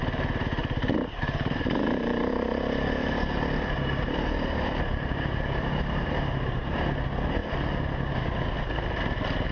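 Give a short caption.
KTM 350 EXC single-cylinder four-stroke enduro motorcycle engine running continuously, its revs rising and falling with the throttle.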